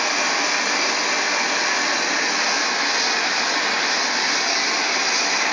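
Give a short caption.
LPG gas torch flame burning steadily with an even, unbroken rushing noise, heating a boiler joint up towards silver-soldering temperature.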